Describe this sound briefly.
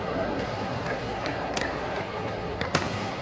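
Badminton rally.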